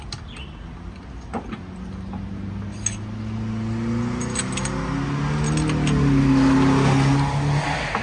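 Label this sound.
car engine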